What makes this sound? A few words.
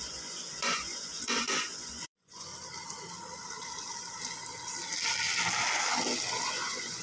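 cooking pot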